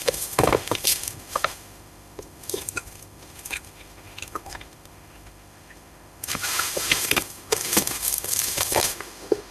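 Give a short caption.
Small handling sounds of camp cookware: scattered light clinks, taps and rustles.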